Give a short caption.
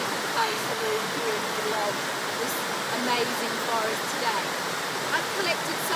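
Steady rush of a waterfall and cascades pouring over smooth rock, with scattered short gurgles on top; a very noisy, unbroken water sound.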